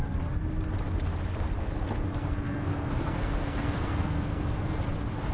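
Formula 290 bowrider's twin Ilmor 5.3 L V8 engines running steadily at slow speed, a low drone with a steady hum over it, mixed with water wash and wind on the microphone.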